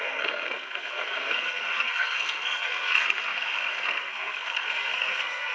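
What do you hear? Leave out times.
Komatsu crawler bulldozer working: a steady mechanical drone with continuous clanking and rattling of its steel tracks.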